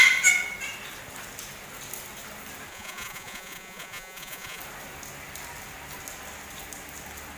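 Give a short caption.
Pomeranian puppies yipping.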